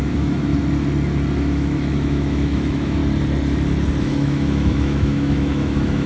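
Boat's outboard motor running at a steady speed under way, a steady engine drone.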